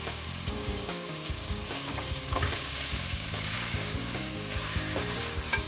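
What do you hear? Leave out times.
Chicken pieces frying in oil in a pot, sizzling steadily, while a wooden spoon stirs and turns them against the pot.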